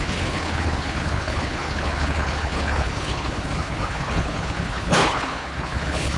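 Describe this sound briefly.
Heavy diesel truck engine idling steadily.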